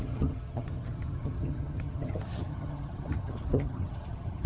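Waves slapping and knocking against the hull of a small boat at anchor, heard from inside the cabin: irregular knocks and sloshes over a steady low hum.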